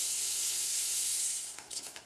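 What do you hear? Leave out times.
One-millimetre activated carbon beads poured from a plastic bucket into a clear Deltec FR-509 carbon reactor tube, filling it to the top.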